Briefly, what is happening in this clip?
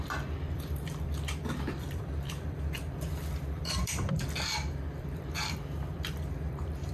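Meal-time eating sounds: scattered clicks and taps of tableware and chewing, over a steady low hum.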